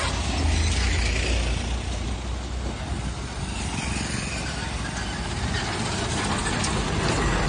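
Road traffic passing close: a small pickup truck goes by about half a second in, then a heavy multi-axle Tata lorry's diesel engine and tyres grow steadily louder as it approaches and passes near the end, over a constant low rumble.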